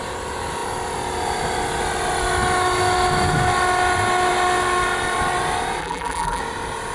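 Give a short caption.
Radio-controlled model helicopter flying past.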